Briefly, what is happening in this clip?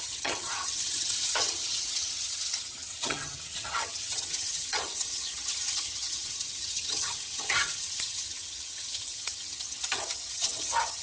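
Chopped onion, garlic and green peppers frying and sizzling in a paella pan over a wood fire, with a long-handled metal skimmer scraping and clicking against the pan as the sofrito is stirred now and then.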